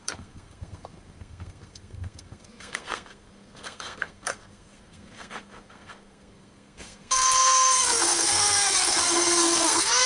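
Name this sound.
power tool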